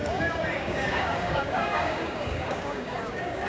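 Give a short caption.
Spectators' voices and calls in a gym, over scattered low thuds.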